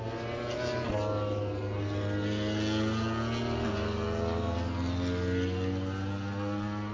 British Motorcycle Grand Prix ... moto grand prix ... free practice two ... copse ... lavalier mics clipped to sandwich box ...